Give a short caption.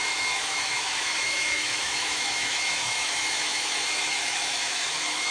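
Handheld hair dryer running steadily as it blows into a Saint Bernard's thick coat: a constant rush of air with a thin, steady whine over it.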